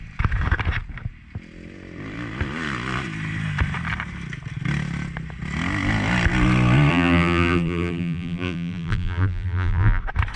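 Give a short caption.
Husqvarna 125 motocross bike's engine revving up and down through the gears while riding a dirt track.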